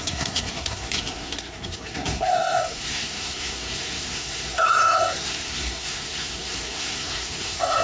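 Kitten meowing three times, short calls a few seconds apart, each dipping slightly in pitch; the middle one is the loudest.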